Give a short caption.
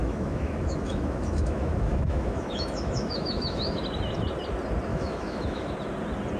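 Small songbirds singing.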